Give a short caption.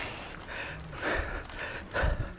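A mountain biker breathing hard from exertion.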